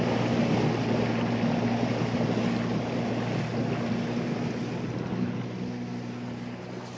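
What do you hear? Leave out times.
A small boat under way.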